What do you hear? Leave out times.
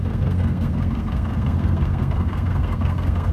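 Antique John Deere tractor's engine running at low speed as the tractor drives past close by: a steady, low engine note with a regular pulsing beat.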